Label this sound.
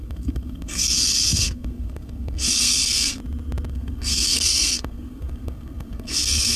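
barn owl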